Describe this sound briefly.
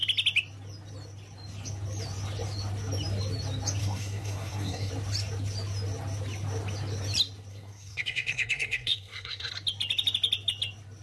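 Caged cucak kombo singing: two loud bursts of quick, sharp repeated notes running into fast chattering trills.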